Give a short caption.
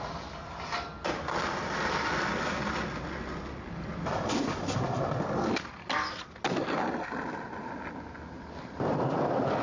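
Skateboard wheels rolling over pavement in several runs, broken by sharp wooden clacks of the tail popping and the board landing.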